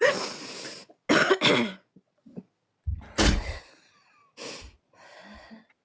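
A woman coughing and clearing her throat in several short bursts while weeping.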